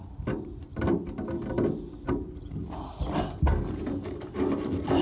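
Pliers working a stuck fitting on a swamp cooler's copper water supply line: irregular metal clicks and scrapes, with a sharp knock about three and a half seconds in.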